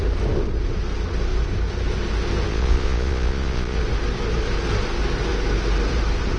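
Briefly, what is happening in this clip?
Steady, loud noise of a car driving through heavy rain, heard from inside the cabin: rain on the windshield and body and tyres on the wet road over a low rumble of engine and road.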